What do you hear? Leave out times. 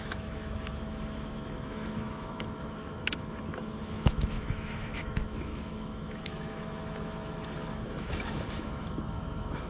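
A steady boat hum with several even tones, and a few sharp knocks and clicks from the kayak.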